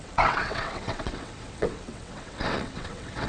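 A metal gas-thermometer bulb being lowered into a glass beaker bath of melting ice: a few sudden splashes and knocks, the first and loudest about half a second in.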